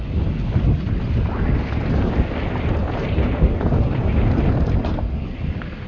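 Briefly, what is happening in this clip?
Wind buffeting the microphone and tyres running over loose, dusty dirt as a mountain bike descends a trail, with a few knocks from the bike over rough ground.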